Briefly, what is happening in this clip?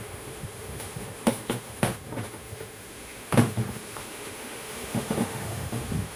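Knocks and clatter of a homemade PVC-pipe and wood marble gun and tools being handled and set down on a hard work surface.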